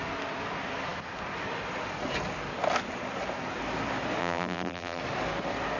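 Diesel engine of heavy construction machinery running steadily, with wind on the microphone, and a single sharp knock about two and a half seconds in.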